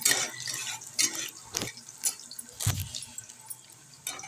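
Chopped onions frying in hot oil in a metal kadhai, with irregular crackles and pops over a faint sizzle. There is a single dull knock about three seconds in.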